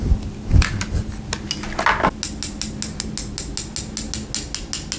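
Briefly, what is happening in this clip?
Sharp clicks and taps from hands handling items.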